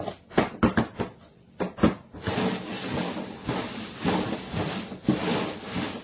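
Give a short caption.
Paper cups being tapped down and shuffled about on a cardboard box.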